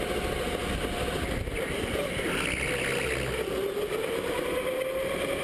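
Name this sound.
go-kart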